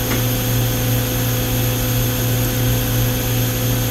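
Steady low mains hum with faint hiss underneath.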